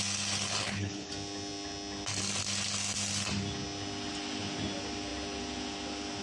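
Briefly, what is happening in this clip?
Stick (arc) welding.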